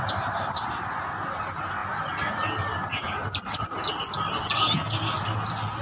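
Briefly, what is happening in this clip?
Blue-crowned hanging parrot (serindit) calling from its cage: repeated bursts of short, high-pitched chirps.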